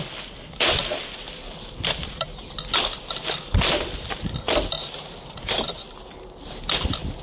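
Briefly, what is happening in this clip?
Weeds and brush being hacked down with a hand saw.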